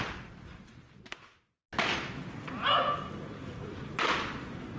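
Sharp pops of pitched baseballs smacking into catchers' mitts during bullpen practice, the two clearest about a second apart near the end. A brief shout comes about three seconds in.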